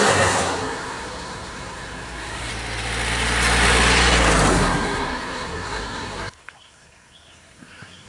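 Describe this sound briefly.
Road vehicles driving past close by, with engines and tyre noise.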